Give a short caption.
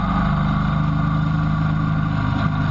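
Motorcycle engine running at steady revs on the move, heard from the bike itself.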